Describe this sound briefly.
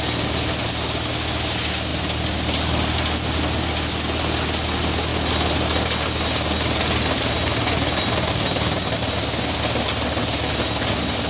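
Maize thresher running steadily under load while dried maize plants are fed into it: a constant mechanical drone with a low hum and a bright rushing noise from the threshing drum.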